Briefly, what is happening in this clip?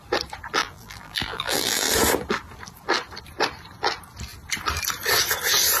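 Chewing and crunching of spicy enoki mushrooms, with many short wet mouth clicks.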